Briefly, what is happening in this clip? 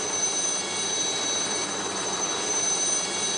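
A helicopter's turbine engine running on the ground before take-off: a steady high whine over a rushing noise.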